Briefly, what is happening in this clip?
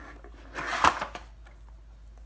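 Handling noises of a cardboard blade box: scattered light knocks and taps as a wooden table tennis blade is set into the box's cardboard insert.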